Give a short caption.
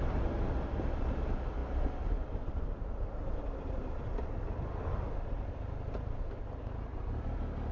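Triumph Tiger Explorer 1200 on the move.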